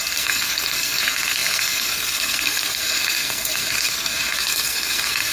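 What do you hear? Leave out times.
Stick (MMA) welding arc from a Weldinger EW 140 Mini inverter at 65 A, burning a 2 mm electrode on 3 mm steel: a steady crackling sizzle.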